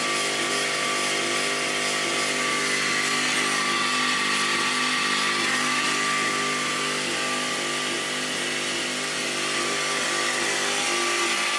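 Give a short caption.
Woxcker JL7 10W diode laser engraver running a job: a steady hum from its air pump and the cooling fan in the laser head, with a motor whine that rises and falls in pitch several times as the head travels.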